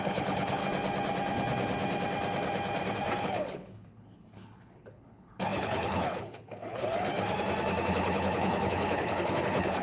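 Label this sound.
sewing machine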